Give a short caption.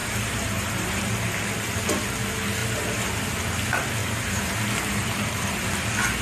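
Chicken pieces sizzling steadily in oil and ghee in a frying pan on low heat, with a few light clicks of metal tongs against the pan as the pieces are turned over.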